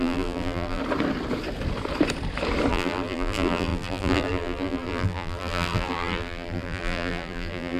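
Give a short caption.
Mountain bike ride noise on a trail descent: steady wind rushing over the camera microphone, with scattered knocks and rattles as the tyres and bike go over bumps in the dirt.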